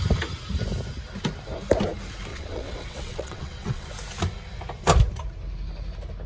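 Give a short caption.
Van engine idling steadily under clunks and knocks from handling around the cab.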